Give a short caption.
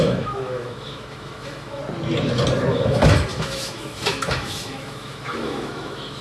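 Kitchen handling sounds at an oven.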